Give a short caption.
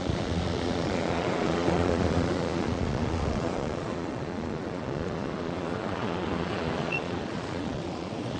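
Surf breaking and washing up a pebble beach.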